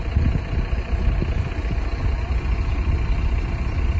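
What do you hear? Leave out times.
A bus's diesel engine idling close by.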